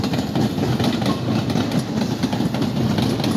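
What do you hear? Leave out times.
A train running past at close range, its wheels clattering steadily over the rail joints.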